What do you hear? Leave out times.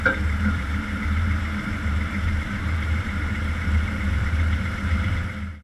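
Volvo FH16 truck's straight-six diesel engine running steadily, a deep low drone heard close up from the trailer.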